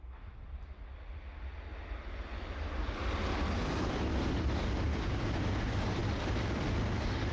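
Joetsu Shinkansen bullet train passing at high speed: a rushing noise with a deep rumble that builds over about three seconds, holds loud for about five seconds, then starts to fade near the end.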